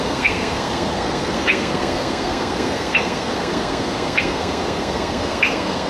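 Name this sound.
thrush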